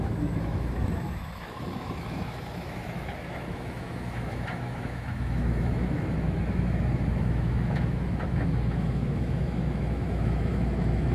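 Street traffic: an articulated bus and cars driving by, a steady low engine and tyre rumble that grows louder about halfway through as cars pass close.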